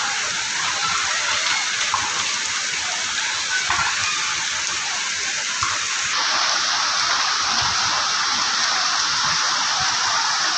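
Heavy downpour: a steady hiss of torrential rain falling on leaves and a flooded paved surface, with a few faint knocks. About two-thirds of the way through the hiss turns brighter.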